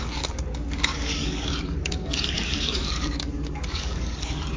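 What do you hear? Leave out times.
Fingerboard rolling and scraping around a ceramic sink basin, a hiss that swells and fades as it is pushed back and forth, with scattered sharp clicks as the board and trucks tap the porcelain.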